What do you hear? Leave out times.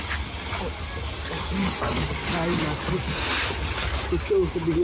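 Men's voices talking indistinctly over splashing water as a seine net is dragged through a shallow muddy pond.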